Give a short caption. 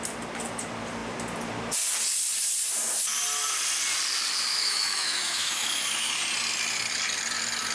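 Scattered handling clicks.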